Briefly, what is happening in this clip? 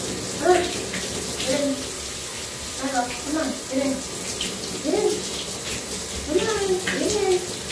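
Tap water running steadily from a bathtub faucet, filling the tub for a dog's bath, with short voice-like sounds on and off over it.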